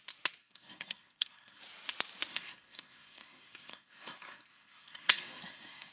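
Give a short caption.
Campfire crackling, with irregular sharp pops and snaps from the burning wood.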